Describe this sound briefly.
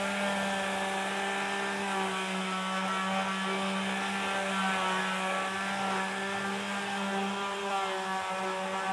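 Small electric palm sander running steadily on bare wooden deck boards.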